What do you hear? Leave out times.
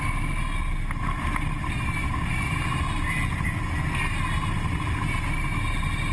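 Harley-Davidson police motorcycle V-twin engines running steadily at low riding speed, heard from a mount on one of the bikes in a close column.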